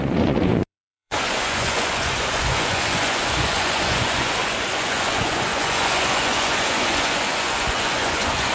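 Wind rumbling on the microphone, then after a short dropout about half a second in, a steady hiss of wind-driven choppy waves.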